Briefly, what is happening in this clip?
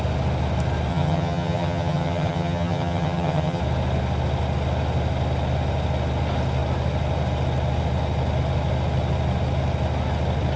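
Diesel engine of a heavy tracked excavator running steadily with a low, even hum, with a few short knocks here and there.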